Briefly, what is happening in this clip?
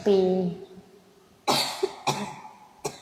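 A woman speaking briefly.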